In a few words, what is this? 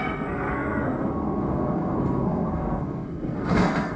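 train doors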